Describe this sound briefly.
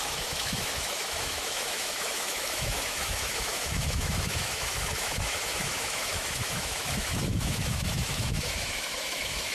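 Water gushing steadily from the gates of a low-pressure gated irrigation pipe and splashing into flooded furrows.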